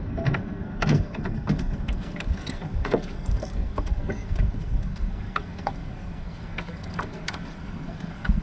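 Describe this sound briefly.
Scattered clicks and knocks of fishing gear being handled and feet shifting on a small jon boat's deck, over a steady low rumble.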